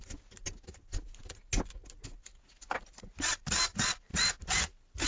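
Hand tools clicking and knocking against a small motorcycle engine, then a quick run of about six ratchet-wrench strokes in the last two seconds.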